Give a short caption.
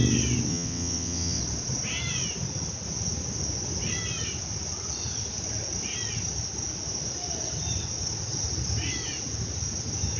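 Evening insect chorus, a steady high trilling of crickets.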